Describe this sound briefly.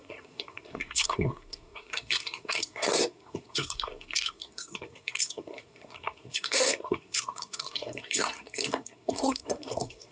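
Close-up wet chewing and lip-smacking while eating braised pig's trotters, in irregular sticky smacks and clicks. A faint steady hum runs underneath.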